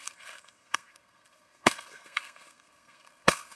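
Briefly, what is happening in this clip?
Machete chopping into a sprouted coconut's husk to split it open.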